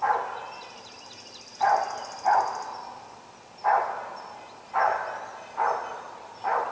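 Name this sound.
animal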